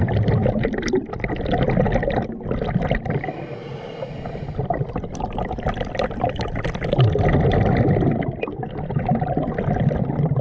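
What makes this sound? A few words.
scuba regulator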